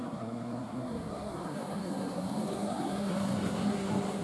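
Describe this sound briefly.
Diesel engine of a fire engine (an emergency rescue pump) driving past.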